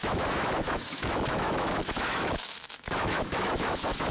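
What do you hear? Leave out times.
Fireworks display at close range: aerial shells bursting in rapid succession with dense crackling, very loud.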